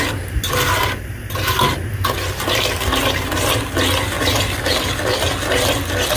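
A spatula stirring a wet, thick mixture of melted butter, milk, sugar and cocoa in a pot, in irregular sloshing, scraping strokes, over a steady low hum.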